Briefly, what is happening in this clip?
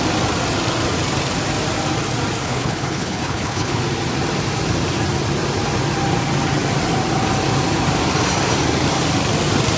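Several go-kart engines running as the karts lap a slick track, a continuous mix of engine drone and tyre noise that rises and falls slightly as karts pass.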